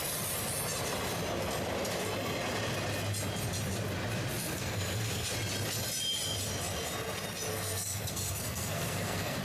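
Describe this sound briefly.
Intermodal freight cars (trailers on flatcars and double-stack well cars) rolling past: a steady rumble of steel wheels on the rails, with high wheel squeals coming and going.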